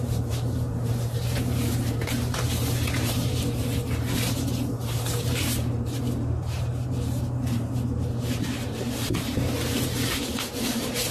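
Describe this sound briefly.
Disposable clear plastic gloves being pulled on and handled, with irregular crinkling and rustling and scattered small clicks.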